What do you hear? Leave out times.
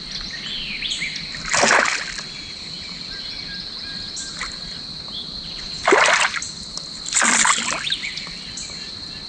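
Water sloshing and splashing a few times around a kayak, over a steady high insect drone.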